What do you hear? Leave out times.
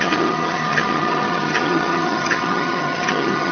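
Norton surface grinder running, its grinding wheel grinding an O1 tool-steel blade under flood coolant.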